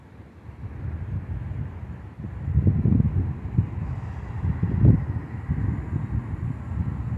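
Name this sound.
car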